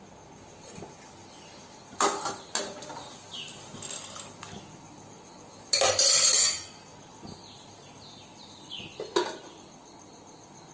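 Steel cooking pot and its metal lid clinking several times, with the loudest clatter about six seconds in as the lid goes onto the pot.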